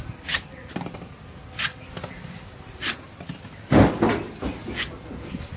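A series of sharp knocks, about one every second or so, with a louder knock and brief clatter about three and a half seconds in.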